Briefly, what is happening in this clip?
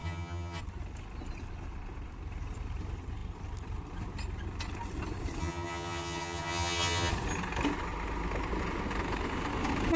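Backhoe loader's diesel engine running while a bucket of railway ballast stones pours into a tractor trolley with a rattling rush.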